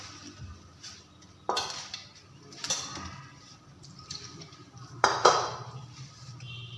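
Stainless steel mixing bowl clinking as milk is poured in from a steel bowl and the flour is mixed by hand: a few sharp metal knocks with a short ring, about one and a half seconds in, again a second later, and a louder pair about halfway through.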